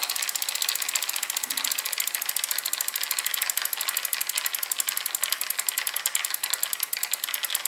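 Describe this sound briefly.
The freewheel body on a pedelec's rear hub motor ratcheting as the wheel spins.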